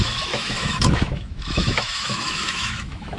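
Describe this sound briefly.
Wind buffeting the microphone over a small boat at sea, with irregular low rumbles and knocks and an uneven hiss of wind and water.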